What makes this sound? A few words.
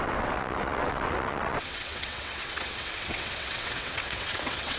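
frying pan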